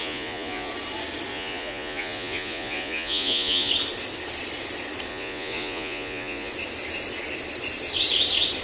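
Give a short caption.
Steady, high-pitched chorus of insects shrilling without pause.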